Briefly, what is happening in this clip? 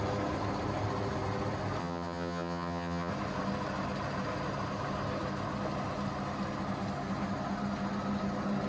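Tractor-driven PTO wood chipper running.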